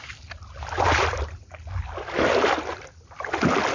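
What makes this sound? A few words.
wading footsteps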